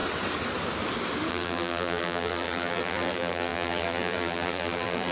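Steady rush of flowing shallow water: an even hiss with no distinct splashes.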